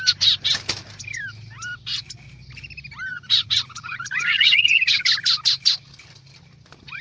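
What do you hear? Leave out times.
Several kaso-kaso (chestnut-capped babblers) calling at once.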